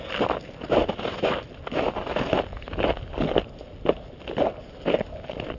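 Footsteps crunching in snow at a walking pace, about two steps a second.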